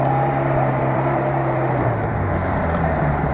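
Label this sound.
car engine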